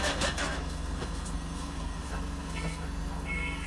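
Alexander Dennis Enviro200 bus engine running steadily, heard from inside the passenger saloon, with a brief clatter at the start and short high beeps about once a second from about three seconds in.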